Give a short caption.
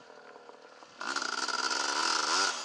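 Sport ATV engine revving hard in repeated runs as the quad accelerates, its pitch climbing with each burst of throttle and falling back between, heard from on board the machine.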